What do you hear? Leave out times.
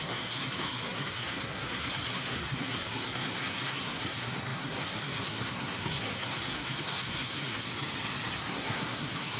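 Burrell steam traction engine under way on a road, heard from on board: a steady, continuous mix of engine working and running noise.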